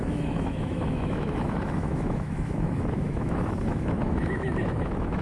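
Wind buffeting the phone's microphone: a loud, steady rumble.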